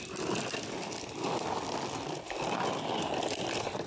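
Hard plastic wheels of a toddler's ride-on trike rolling over asphalt: a steady rough rumble with a patter of small rattles.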